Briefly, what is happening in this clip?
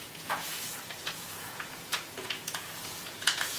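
Sheets of paper being folded and creased by hand against a table.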